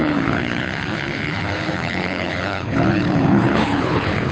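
Motocross bike engines revving hard through the gears, pitch rising and falling as they race around the dirt track, with a brief dip a little past halfway before the engine sound picks up again.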